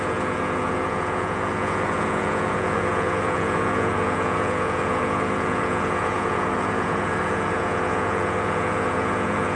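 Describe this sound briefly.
Motorboat's outboard engine running steadily at speed, a constant drone, mixed with the rushing of water in its wake.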